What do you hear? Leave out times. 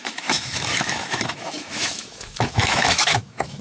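A cardboard wiper-blade box is torn open and the packaging crinkles and rustles.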